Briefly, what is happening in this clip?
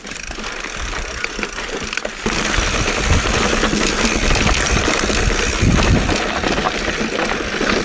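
Mountain bike rolling down a rocky, gravelly dirt trail: tyres crunching over loose stones and the bike knocking and rattling over rocks, with a low rumble throughout.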